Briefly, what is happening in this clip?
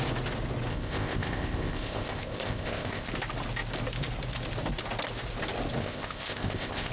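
Heavy rain mixed with hail.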